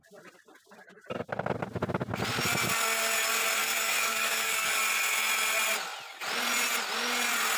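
Electric power tool motor starting up with a rising whine about two and a half seconds in and running steadily. It stops briefly near the six-second mark, then spins up and runs again until just before the end. A short rapid rattle comes just before it starts.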